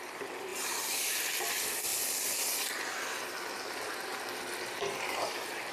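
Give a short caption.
Wide rice noodles and vegetables stirred and tossed in a hot nonstick wok with a wooden spatula and tongs: a steady sizzle with scraping and light clicks of the utensils against the pan.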